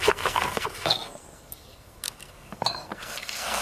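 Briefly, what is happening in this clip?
Rosehips rattling in a quick run of clicks as they are poured from a plastic bucket onto a metal tray.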